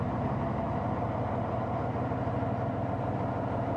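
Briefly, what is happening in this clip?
Peckett diesel shunting locomotive 'Austins No. 1' running as it approaches, its engine steadily growing louder.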